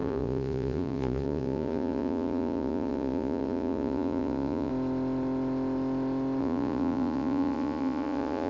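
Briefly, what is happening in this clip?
2022 Yamaha XSR900's 890 cc inline-triple engine running at steady cruising revs through a Kelpi full exhaust with a shorty muffler and no baffle, heard from under the seat.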